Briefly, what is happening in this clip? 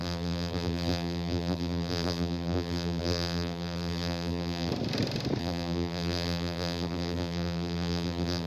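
A vehicle travelling along a gravel road: steady engine and road noise with a low rumble.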